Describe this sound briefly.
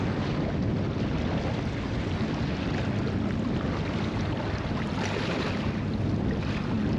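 Small waves washing and splashing against the jetty's rocks, with wind buffeting the microphone.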